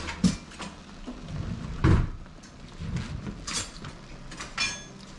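Kitchenware knocking and clinking a handful of times, the loudest knock about one and a half seconds in and one with a brief metallic ring near the end, over the steady bubbling of water at a rolling boil in a steel pot.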